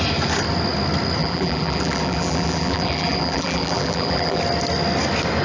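Steady high-pitched insect trill, typical of crickets, over outdoor background hiss, with faint handling rustle and a single knock about four and a half seconds in.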